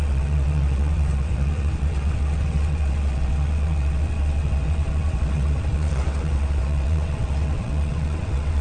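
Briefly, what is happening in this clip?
Steady low rumble inside an Embraer 175 jet's cabin as it rolls along the ground after landing, the twin turbofan engines and wheels making a constant drone with a faint whine above it that drifts slightly in pitch.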